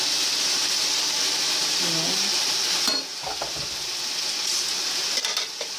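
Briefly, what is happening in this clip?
Onions, tomatoes and ginger sizzling steadily in oil in a stainless steel pan.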